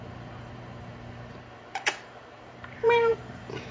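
Domestic cat meowing once, a short pitched call about three seconds in. A sharp click comes a second earlier, over the low steady hum of the aquarium equipment.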